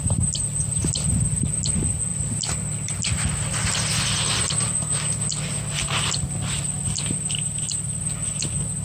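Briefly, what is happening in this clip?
Birds chirping with quick rising and falling calls, over a faint steady low hum.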